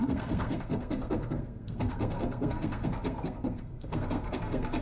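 A coin scratching the coating off a lottery scratch ticket in rapid back-and-forth strokes, with short pauses about two seconds in and again near four seconds.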